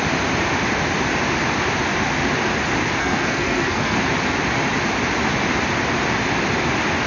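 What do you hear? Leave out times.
Sakuma Dam's spillway discharge: water released through the open gates rushing down the concrete chute and churning in the basin below, a steady, unbroken rush of water.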